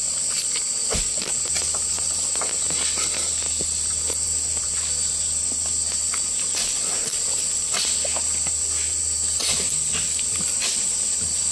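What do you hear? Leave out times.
Steady high-pitched insect chorus, with irregular knocks and thuds as oil palm fruit bunches are thrown up onto a loaded truck and stacked by hand.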